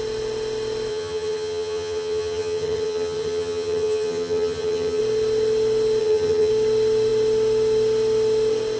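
Steady electric hum from an electric potter's wheel running while wet porcelain is thrown on it; the hum grows somewhat louder about halfway through and eases off near the end.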